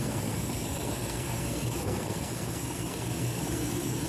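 Push-top countertop blender running steadily at full speed, its motor humming as the blades churn a green smoothie of frozen spinach, fruit and almond milk.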